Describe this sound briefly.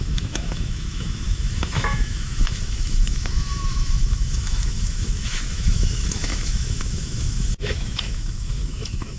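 Open wood cooking fire crackling, with scattered sharp pops and ticks over a steady low rumble.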